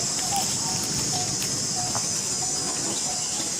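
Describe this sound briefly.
Steady high-pitched drone of an insect chorus.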